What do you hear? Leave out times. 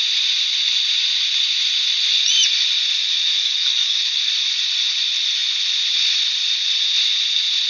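Metal lathe running steadily with its chuck spinning, a constant high hiss-like whir.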